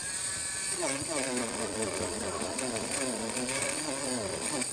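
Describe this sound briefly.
Small battery-powered electric eraser motor buzzing.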